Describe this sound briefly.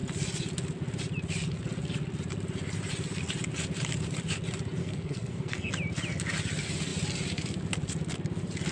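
A steady low engine drone runs throughout, with scattered clicks and wet squelches of hands working in soft pond mud around mud crabs.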